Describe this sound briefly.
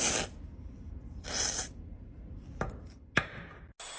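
First, a loud rough scraping noise as a hand works material in a bowl.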